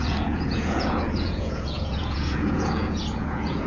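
A steady low machine hum under a faint outdoor background.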